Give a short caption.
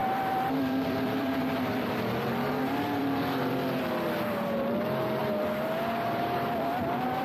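Drift cars running hard at high revs, the engine note rising and falling continuously, with some tyre squeal.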